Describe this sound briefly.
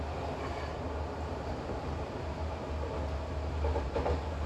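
Passenger train running at speed, heard from a carriage window: a steady rumble and rail noise.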